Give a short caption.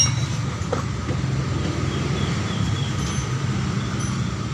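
A steady low hum.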